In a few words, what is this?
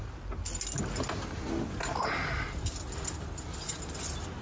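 jangling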